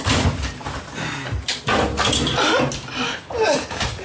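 Kitchen cabinet and fridge doors knocking and banging shut a few times, with short wordless voice sounds in between.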